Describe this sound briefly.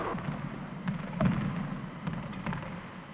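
Tennis racket strings striking the ball on serves, sharp cracks at irregular intervals, each trailed by a short hiss of echo.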